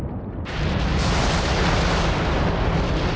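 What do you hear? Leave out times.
Fagradalsfjall volcanic eruption: a deep, steady rumble.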